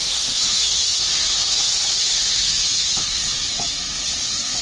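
Steam locomotive hissing steam loudly as it moves past, the hiss fading over the last couple of seconds as it draws away, with a few faint clicks.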